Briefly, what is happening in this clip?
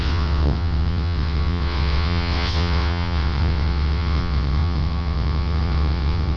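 Motorbike engine running steadily while riding along a busy road, mixed with the noise of passing traffic.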